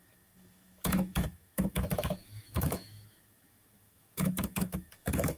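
Typing on a computer keyboard: two short runs of keystrokes with a pause of about a second between them.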